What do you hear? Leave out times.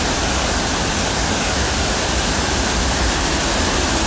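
Waterfall.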